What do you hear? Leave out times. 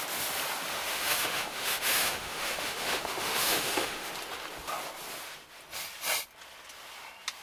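Sleeping bag fabric rustling and crinkling as the bag is pulled from its stuff sack and spread out.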